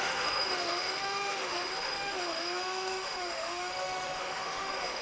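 Vehicle-mounted winch motor whining steadily as it winds in the cable under load, pulling the 4x4 toward an anchor tree; the pitch wavers slightly.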